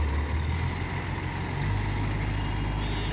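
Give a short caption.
Heavy vehicle engines idling with passing road traffic.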